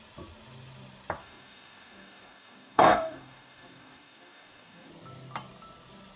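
Handling sounds at a stainless steel cooking pot: a couple of soft knocks, then one loud metallic knock with a short ring about two and a half seconds in, and a lighter ringing clink near the end.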